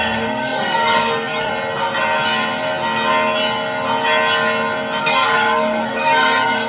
Soundscapes > Urban
Nice - Church Bells Nice, France
Recorded on an iPhone SE from a top floor window.